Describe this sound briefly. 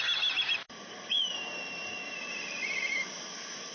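Black kite calling.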